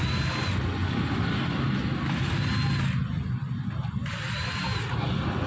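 Small cordless screwdriver backing screws out of an electric fan motor's housing: its motor whirs up in short runs of about a second, three times, each starting with a rising whine. A steady low hum lies underneath.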